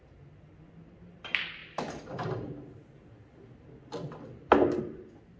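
Pool balls knocking during a shot: the cue striking the cue ball, then balls hitting each other and the cushions, four sharp knocks with the loudest about four and a half seconds in, the louder ones trailing off briefly.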